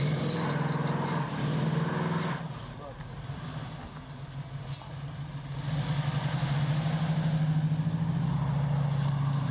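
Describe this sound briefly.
Classic Dodge Challenger engine revved hard during a burnout, in two long bursts.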